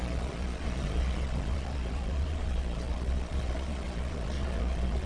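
Tourist tram's engine running with a steady low rumble while the tram moves along a street.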